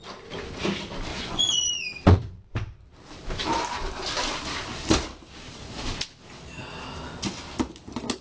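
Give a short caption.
Scissors snipping and scraping through packing tape and cardboard on a shoebox, a dense irregular run of quick clicks and scratches.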